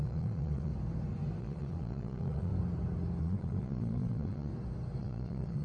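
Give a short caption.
A low, steady mechanical rumble with an engine-like hum whose pitch shifts a few times.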